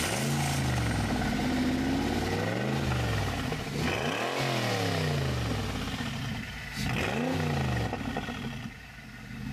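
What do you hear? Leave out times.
A supercar engine starts with a loud flare and is revved in a string of quick blips, each rising and falling.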